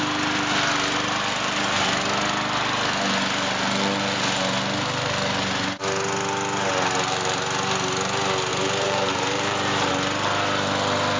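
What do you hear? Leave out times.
New petrol lawnmower engine running steadily at full throttle, having just revved up after starting.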